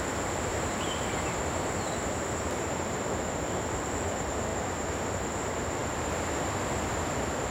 Amb tropical - Insect, waterfalls, waves Anse Des Cascades, Reunion Island
Ambient sound of the Anse Des Cascades (Reunion Island, near Sainte Rose). A natural tropical cove surrounded by waterfalls on one side, and the ocean on the other. Many insects chirping and hissing too.
Recorded with : Zoom H1 stereo mic (1st gen)